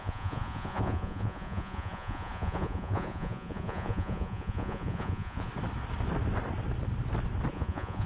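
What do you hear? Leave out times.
Wind buffeting the microphone: a loud, gusting rumble with scattered brief crackles.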